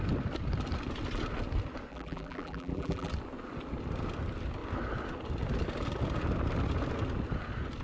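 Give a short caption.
Wind rushing over the camera microphone as a mountain bike descends a dirt forest trail at speed, with the tyres running over dirt and frequent knocks and rattles from the bike over bumps.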